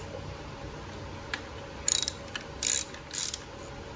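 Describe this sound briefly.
Hand ratchet clicking in short, irregular spells as the Allen-head bolts on a Harley-Davidson Shovelhead's primary cover are tightened down snug.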